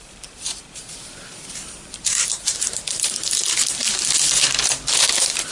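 A plastic sheet of self-adhesive craft gems crinkling and crackling as it is handled, starting a little after two seconds in and going on for several seconds as a dense run of sharp crackles. A few faint ticks come before it.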